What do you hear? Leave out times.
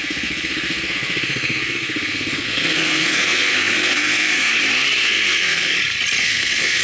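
Enduro dirt bike's engine running and revving up and down as it is ridden off-road, its pitch rising and falling repeatedly.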